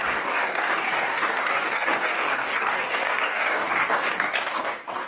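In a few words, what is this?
applause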